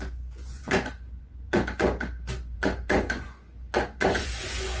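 Acrylic pour painting board being spun on a turntable: a run of irregular clicks and knocks, then a steady rushing whir for about a second near the end that fades away.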